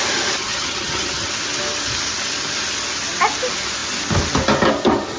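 Marinated chicken pieces sizzling in hot sesame oil on an electric griddle, a steady spitting hiss as the meat hits the hot plate. Near the end, a run of louder clacks and knocks as metal tongs spread the pieces across the plate.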